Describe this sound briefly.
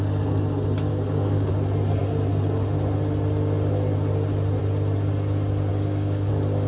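Hotpoint Aquarius WMA32 washing machine on a fast spin, the drum and motor making a steady low drone with a constant hum. The owner takes the machine's state as the sign of worn drum bearings or a broken drum spider, with the motor also needing replacing.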